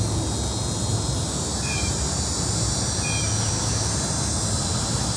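Outdoor ambience: insects chirping steadily in a high-pitched chorus over a steady low rumble, with two short faint chirps about two and three and a half seconds in.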